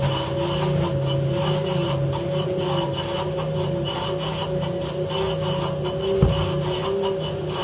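Gorenje front-loading washing machine tumbling a wash. Its inverter drum motor makes a steady rasping grind over a faint whine, which the owner likens to a coffee grinder and expects to fail outright; it is already the machine's third motor.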